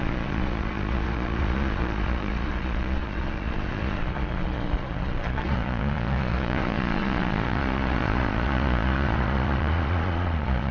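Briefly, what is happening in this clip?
Honda Cross Cub's single-cylinder four-stroke engine running while riding. Its pitch shifts up and down several times, under steady wind and road noise.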